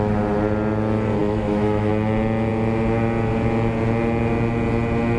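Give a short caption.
Honda Grom's 125 cc single-cylinder engine running steadily at cruising speed, heard from on the bike, with wind rush.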